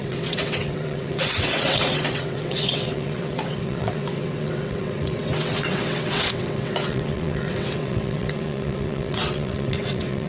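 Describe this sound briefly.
Light clinks of a spoon against dishes and a ceramic plate.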